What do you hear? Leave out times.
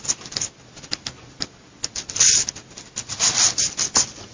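Rose-ringed parakeet biting and crunching a slice of apple, heard as bursts of fast crisp clicks with short pauses between.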